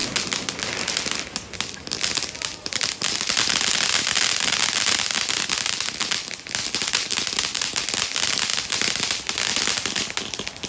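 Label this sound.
firework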